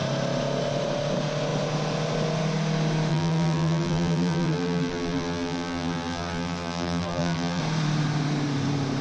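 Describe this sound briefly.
Aprilia Tuono V4 1100 Factory's V4 engine, through an Akrapovic exhaust, running hard under way, its note rising and falling again and again as the bike accelerates and backs off.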